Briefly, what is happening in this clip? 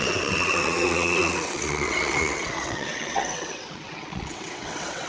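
Diesel tractor engine running steadily.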